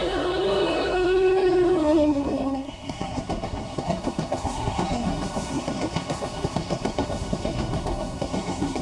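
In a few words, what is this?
train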